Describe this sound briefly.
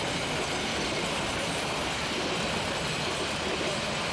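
Metre-gauge passenger train passing behind its GM-EMD GT18LA-2 diesel locomotive: coach wheels clattering over the rail joints in a steady loud rumble.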